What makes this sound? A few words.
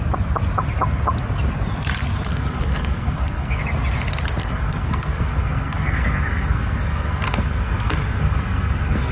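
bird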